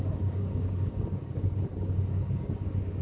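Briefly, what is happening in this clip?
Passenger ferry's engine running steadily at cruising speed, a constant low drone with an even rushing noise above it.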